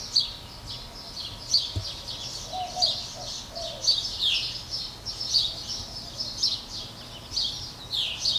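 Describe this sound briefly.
Several birds chirping and calling outdoors: many quick falling chirps overlapping.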